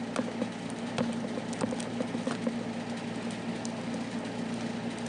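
Hands handling a shrink-wrapped DVD box set, fingers picking at the plastic wrap: a few sharp clicks in the first two and a half seconds, then fainter ticks, over a steady low hum.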